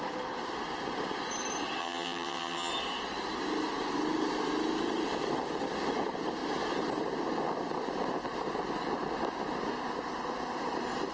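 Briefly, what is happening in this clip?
Steady, loud road-traffic noise heard from an open three-wheeled motorcycle on the move: its engine running amid the rumble of buses and cars alongside.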